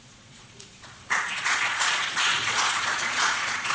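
Audience applauding, starting after about a second of quiet and dying away toward the end.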